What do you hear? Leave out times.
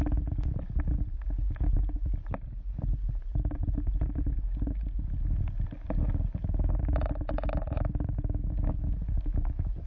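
Underwater sound picked up by a submerged camera: a loud, steady low rumble and hum of moving water.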